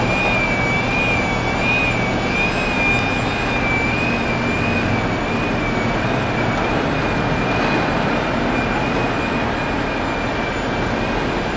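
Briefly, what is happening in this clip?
Street traffic: vans and lorries idling and creeping along a narrow, congested street, a steady hum of engines and road noise.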